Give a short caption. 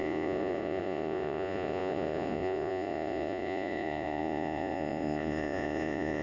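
Race car's V8 engine heard from inside the cockpit, running hard while lapping a short oval.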